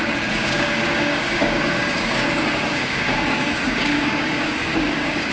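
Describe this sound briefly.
G&E metal shaper running under power.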